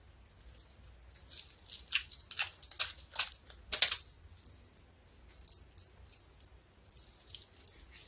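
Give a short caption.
Thin plastic wrap being peeled off a steel watch bracelet with gloved fingers.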